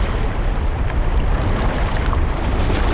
Kantrida, Rijeka, Snow near the sea
Sea splashing on the beach covered full of snow.